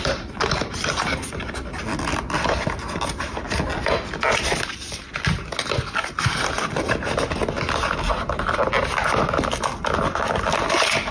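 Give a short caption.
Paper packaging of an Apple silicone iPhone case being opened by hand.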